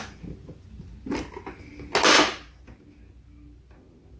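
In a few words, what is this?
plastic box lid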